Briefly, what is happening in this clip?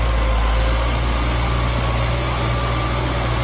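Diesel engine of a small Komatsu D21P bulldozer running steadily while working, with a deep, even hum that swells and eases slightly.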